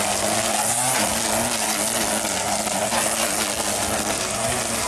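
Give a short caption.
Cordless electric string trimmer running steadily, its spinning line cutting grass and weeds at ground level.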